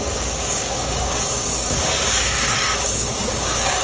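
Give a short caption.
Steady hissing from cooking.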